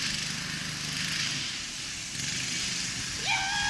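Small motorised toy monster truck running steadily with a low hum and hiss. Near the end a high-pitched voice calls out once, held for about half a second.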